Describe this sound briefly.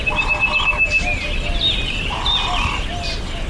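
Wild birds calling.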